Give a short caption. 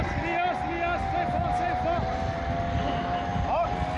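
Football players' distant shouts carrying across an outdoor pitch during play, over a low rumble.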